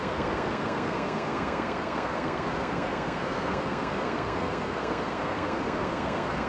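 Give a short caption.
Mountain river water rushing steadily, an even hiss of flowing water without breaks.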